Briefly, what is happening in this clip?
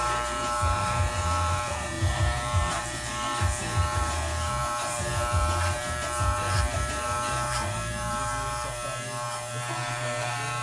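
Electric dog grooming clippers buzzing steadily as they clip a miniature schnauzer's coat around the head and neck. Irregular low bumps from the clippers being handled and moved against the dog come and go.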